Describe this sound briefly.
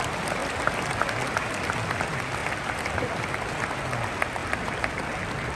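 Large arena crowd applauding a finished sumo bout: a dense, steady clatter of many hands that slowly fades.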